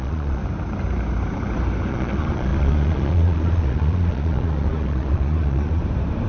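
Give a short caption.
Outdoor street ambience.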